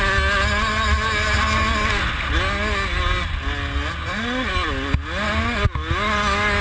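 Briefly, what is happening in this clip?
A 65cc two-stroke motocross bike engine heard from on board, revving hard and dropping back again and again as it is ridden around a dirt track. There is a heavy low rumble under it and occasional sharp knocks.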